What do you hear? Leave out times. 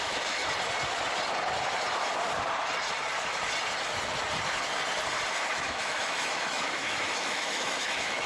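Durango & Silverton narrow-gauge steam locomotive No. 481, a K-36 2-8-2, running at speed with its train, heard from inside a car pacing alongside: a steady rushing noise of the engine and wheels on the rails, blended with the car's own road noise.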